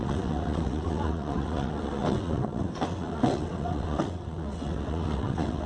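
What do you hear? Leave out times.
Train rolling slowly over station pointwork, heard from aboard through an open doorway, with repeated clicks and clatter of wheels over rail joints and crossings.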